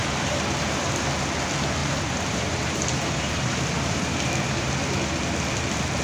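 Heavy rain falling steadily, a constant hiss of rain on roofs and the flooded street.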